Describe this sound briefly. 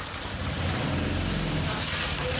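Egg noodles and kale sizzling in a wok as they are tossed with tongs, over a low steady rumble.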